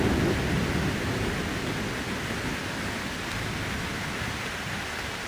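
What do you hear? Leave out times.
Thunder rumbling and dying away.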